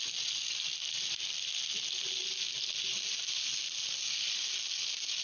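Chopped onion, garlic, ginger and tomato sizzling in a little hot ghee in a pan as they are stirred, a steady hiss: the vegetables searing just after going into the hot fat.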